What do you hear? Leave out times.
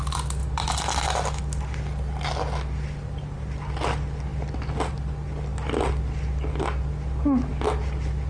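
Biting into and chewing crispy buttermilk fried chicken.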